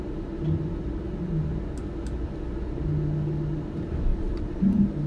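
Steady low machine hum in the room, with a few faint clicks scattered through it.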